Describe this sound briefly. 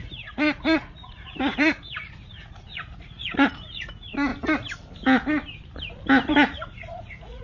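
A flock of young chickens clucking and cheeping: many short overlapping calls.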